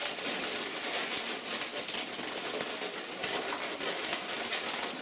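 Inflated latex modelling balloons (260s) being handled and twisted, rubbing against each other in a steady dense crackle of latex as a small red balloon is tied onto the figure.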